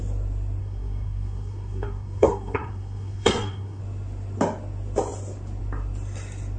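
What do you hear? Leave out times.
A spatula clinking and scraping against a plate and cooking pot as a thick sweet paste is spread and shaped. There are several sharp, irregular clinks over a steady low hum.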